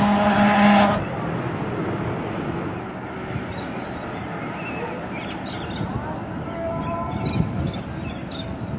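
A paddle steamer's steam whistle sounds a steady chord of several notes and cuts off abruptly about a second in. Open-air ambience with a few small bird chirps follows.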